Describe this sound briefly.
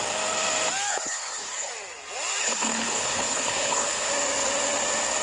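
EGO 14-inch cordless electric chainsaw cutting through a white oak beam, its motor and chain running with a steady whine.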